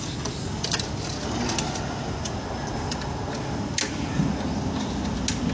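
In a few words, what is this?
metal tool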